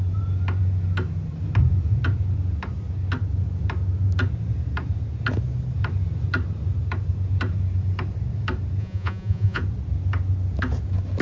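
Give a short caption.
Antique German Black Forest quail cuckoo clock ticking, its pendulum escapement clicking at a quick, even pace.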